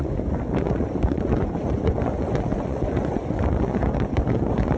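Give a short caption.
Wind buffeting the microphone of a phone held out of a moving car, over steady road noise from the car.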